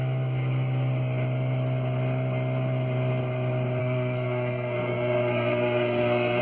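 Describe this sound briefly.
Outboard motors of a small fishing boat running steadily under way, a continuous engine drone over the rush of water.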